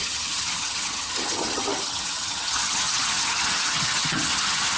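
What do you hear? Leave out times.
Chicken, fish cake and chillies sizzling steadily in oil and oyster sauce in a non-stick wok.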